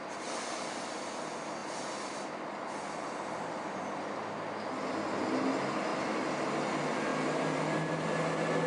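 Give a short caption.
Chiltern Railways Class 168 Clubman diesel multiple unit pulling away from the platform and passing close by, its underfloor diesel engines building to a loud, steady hum.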